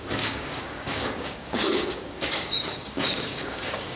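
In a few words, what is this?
footsteps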